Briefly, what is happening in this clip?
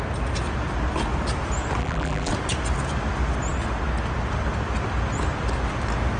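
Tennis rally: sharp pops of the ball being struck by rackets, alternating between near and far ends, over a steady low hum of road traffic.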